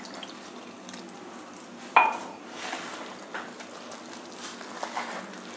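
Hands mixing and pressing flour dough for pizza in a plastic bowl, faint and soft. About one and a half seconds in, one sharp, ringing clink of a ceramic mug being set down.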